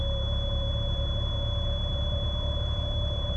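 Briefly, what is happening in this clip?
Cessna 170B's six-cylinder Continental engine and propeller running at reduced power in a slow, full-flap descent, heard from inside the cockpit as a steady low drone.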